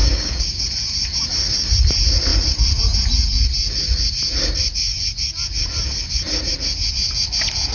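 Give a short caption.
Insects shrilling in a steady high-pitched chorus from the hillside scrub, over an uneven low rumble.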